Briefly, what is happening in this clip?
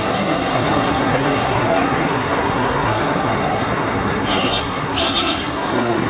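ALCo diesel-electric locomotive running with a train.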